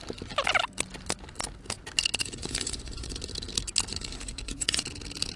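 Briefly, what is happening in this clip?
Hand screwdriver driving screws into the plastic case of a soldering station: irregular small clicks and scrapes, with a few short squeaks as the screws turn and the case is handled.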